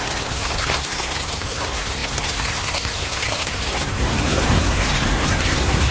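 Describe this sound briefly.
Water pouring and trickling steadily into a cement garden aquarium.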